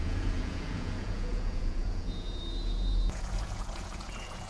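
Thick curry gravy bubbling and popping as it simmers in a steel kadai, heard as fine irregular crackles. For the first three seconds a low rumble lies under it, then cuts off abruptly.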